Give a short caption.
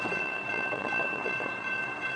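Road traffic passing, with one vehicle's engine rising in pitch as it accelerates.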